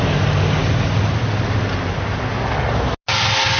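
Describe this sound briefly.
Ferrari engines running steadily at low revs as cars roll slowly past.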